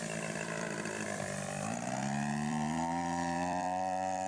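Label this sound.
model airplane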